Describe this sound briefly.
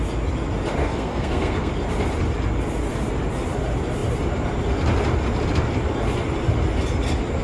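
R179 subway train running at speed, heard on board: a steady low rumble with irregular clicks and clatter from the wheels on the track.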